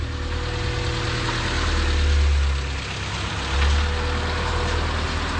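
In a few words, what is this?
car engine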